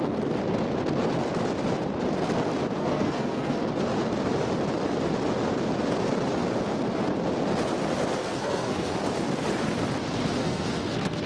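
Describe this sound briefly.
Radio-controlled Skymaster A-10 model jet flying, its engines making a steady rushing noise.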